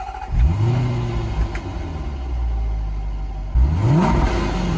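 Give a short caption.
Land Rover Range Rover IV's 5.0-litre supercharged V8 heard through its exhaust from behind the parked car.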